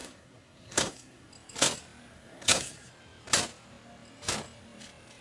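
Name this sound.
towel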